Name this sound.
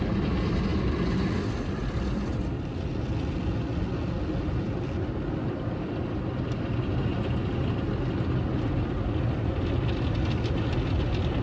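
car wash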